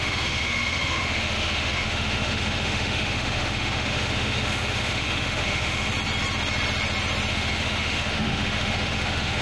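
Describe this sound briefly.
Bandsaw sawmill running steadily as its band blade rips a kapok (randu) log fed along the carriage: a constant machine hum under a steady higher sawing whine.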